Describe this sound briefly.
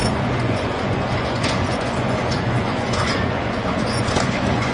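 Pet budgerigars chirping and chattering quietly, scattered short high chirps over a steady low hum.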